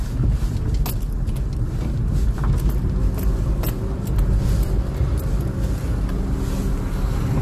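Car engine running with a steady low rumble, heard from inside the cabin, with a few light clicks.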